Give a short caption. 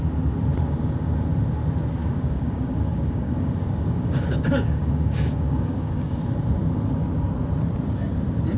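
Steady low rumble of a car's engine and tyres heard from inside the cabin while driving.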